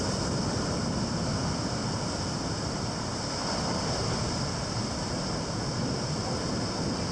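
Heavy surf from a typhoon swell breaking over a harbour breakwater and lava rocks: a continuous wash of waves.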